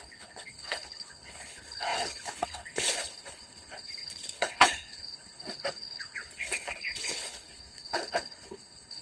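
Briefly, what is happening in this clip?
Insects buzzing steadily at a high pitch in a pulsing rhythm.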